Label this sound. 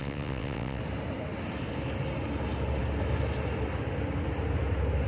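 boat engine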